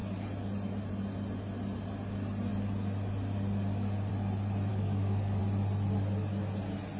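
Bathroom extractor fan running with a steady low hum.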